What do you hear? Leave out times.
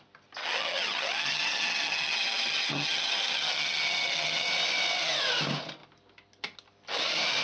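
Cordless drill-driver running off a homemade 18 V mains transformer power supply, driving a 70 mm wood screw: a few short trigger blips.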